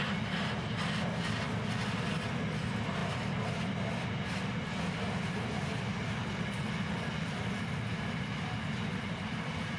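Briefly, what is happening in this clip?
Freight train wagons of a steel train rolling past: a steady low rumble of steel wheels on rail.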